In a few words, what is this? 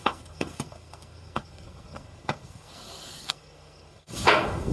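metal roofing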